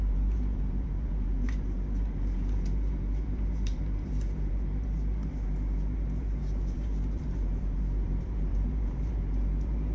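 A steady low hum runs throughout, with a few faint crackles of paper as a sheet is folded in half by hand.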